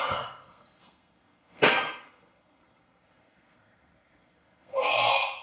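A man's short breathy sounds with dead silence between them: a rushing exhale at the start, a brief sharp sound about one and a half seconds in, and a longer voiced breath, like a yawn or sigh, about four and a half seconds in.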